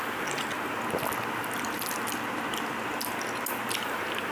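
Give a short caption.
Close-up eating sounds: a person chewing and smacking a mouthful of rice, and fingers mixing rice with vegetables on a steel plate, with scattered short clicks and squelches over a steady background hiss.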